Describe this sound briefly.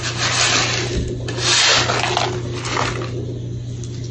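Rustling and rubbing of cloth and skincare items being handled, in several short bursts with a few light clicks.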